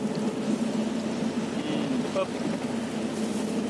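A motor vehicle's engine idling with a steady low hum.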